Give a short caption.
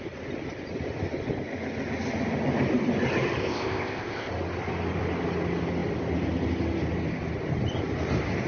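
A small engine running continuously, its pitch and level rising and falling.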